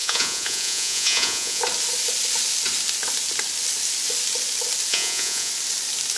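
Chopped carrots, celery and onion sizzling steadily in oil in an aluminium pot, while a wooden spoon stirs them, scraping and clicking against the bottom of the pot.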